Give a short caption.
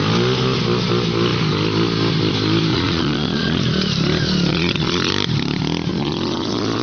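Trail motorcycles' engines running and revving, their pitch rising and falling with the throttle.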